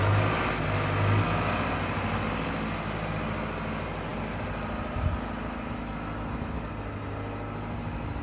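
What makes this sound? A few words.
tractor engine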